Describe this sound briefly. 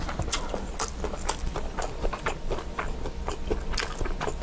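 Close-up chewing and wet mouth clicks of a person eating wide Chinese glass noodles in a spicy kimchi-rib broth.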